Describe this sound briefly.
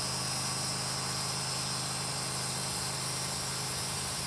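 Portable band sawmill running with its engine at steady speed while the band blade saws through a poplar log, a steady high whine over the engine note.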